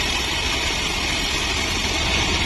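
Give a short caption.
Sawmill band saw running steadily as its blade cuts lengthwise through a teak log.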